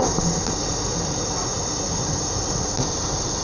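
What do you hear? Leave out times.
Sharp clicks and knocks of kitchen things being handled while a drink is made.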